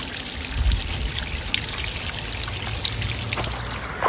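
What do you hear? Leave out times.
Water running in a small stream: a steady trickling and splashing.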